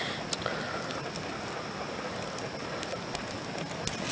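Campfire of stacked sticks burning, crackling and popping with sharp snaps over a steady hiss; the crackles come thicker near the end.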